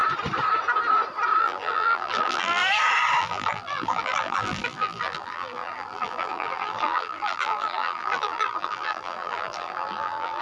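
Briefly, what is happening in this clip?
A large flock of gà hồ chickens, a Đông Tảo and local-breed cross, clucking and calling over one another without pause.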